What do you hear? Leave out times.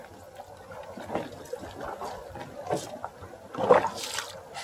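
Water lapping and splashing softly against a small boat's hull.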